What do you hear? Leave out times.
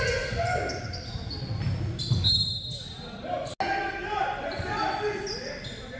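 Basketball being dribbled on a hardwood gym floor, with players' and spectators' voices echoing in the large gym.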